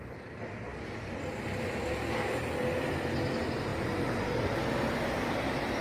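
Low engine rumble with a faint whine, growing louder about one and a half seconds in and then holding steady.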